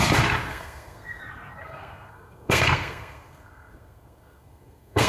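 Three fireworks bangs about two and a half seconds apart, each sharp and dying away over about a second.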